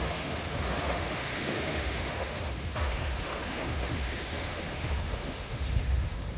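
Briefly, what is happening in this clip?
Wind buffeting the microphone by the sea, with water washing at the shore.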